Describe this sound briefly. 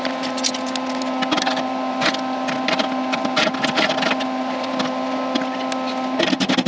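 Pause between MIG tack welds on sheet metal: scattered clicks and knocks as steel clamps and the panel are handled, over a steady hum.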